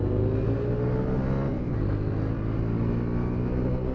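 Motorcycle engine accelerating under way, its pitch rising steadily, dropping with an upshift about two seconds in, then climbing again.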